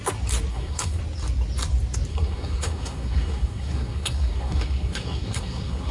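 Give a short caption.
Close-up chewing of a mouthful of raw leafy greens, with many crisp crunches and mouth clicks over a steady low background rumble.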